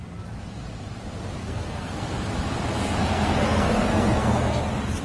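A car driving past: a broad rumbling whoosh that builds to its loudest about three and a half to four and a half seconds in and then begins to fade.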